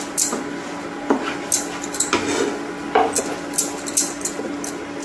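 A steel spoon scraping and clicking irregularly against a coated frying pan as a thick masala paste is stirred continuously while it fries.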